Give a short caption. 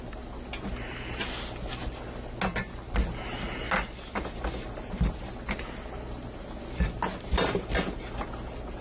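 Wooden rolling pin rolling out pie dough on a floured board: irregular knocks and clicks as the pin is pushed, lifted and set down.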